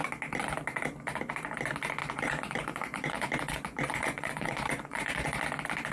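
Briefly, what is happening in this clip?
Fast, continuous typing on a KBD67 Lite R1 mechanical keyboard with H1 switches, SA profile keycaps, a PE foam mod and case foam: dense keystroke clacks that sound like a ping pong ball.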